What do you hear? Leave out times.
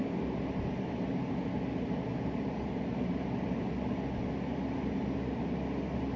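Steady low machine hum filling a small room, unchanging throughout.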